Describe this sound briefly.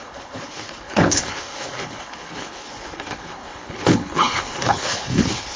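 Plastic pop clips snapping loose as a Ford Ranger's door card is prised off the door.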